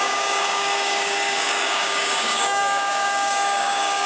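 CNC stone engraver's spindle running at steady speed, a constant whine over a grinding hiss as its bit cuts a relief into a stone slab.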